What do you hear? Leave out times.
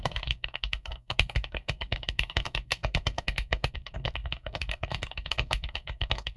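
Steady, fast typing on a GMK67S mechanical keyboard with Gateron Ultra Glory Pro Yellow switches and Womier DS PBT keycaps: a dense, unbroken run of thocky keystrokes.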